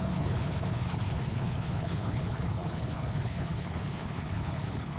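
Low, steady rumble of a motor vehicle, slowly fading away.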